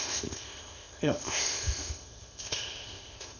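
A hand rummaging inside a fabric tool bag, feeling for a loose driver bit. There is faint rustling and a few small clicks.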